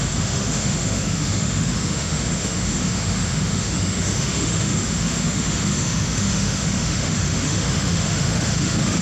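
Steady low rumble with an even hiss of ambient background noise, unchanging throughout; no monkey calls stand out.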